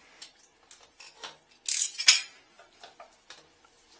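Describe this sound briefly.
Gloved hands handling plumbing tools and the plastic hose and fittings of a wet-dry vacuum: scattered clicks, knocks and light rattles.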